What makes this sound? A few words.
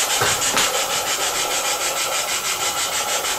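spirit box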